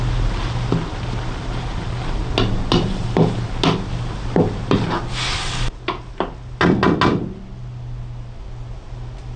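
A series of irregular knocks on wood over a steady low hum, the knocks stopping about three quarters of the way through.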